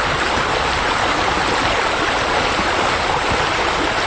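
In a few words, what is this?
water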